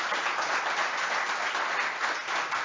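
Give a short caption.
Audience applauding.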